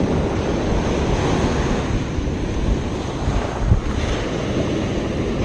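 Ocean surf breaking and washing up the beach, with wind buffeting the microphone; it cuts in abruptly just after the start.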